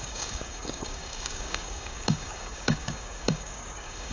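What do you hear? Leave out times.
Hatchet chopping into a log round on a stump.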